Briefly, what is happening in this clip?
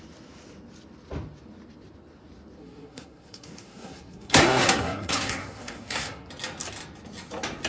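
Metal clanks and knocks as the belt-drive washer's transmission is worked loose in its base.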